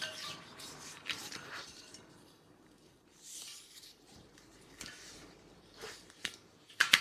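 Parts and tools being handled at a workbench: scattered clicks and scrapes, with one sharp clack near the end.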